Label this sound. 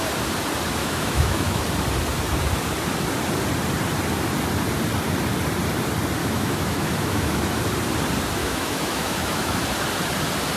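waterfall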